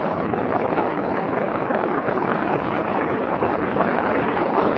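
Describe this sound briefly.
Enduro motorcycle engine running steadily on a dirt trail, heard through a helmet-mounted action camera and largely buried under constant wind rush on the microphone.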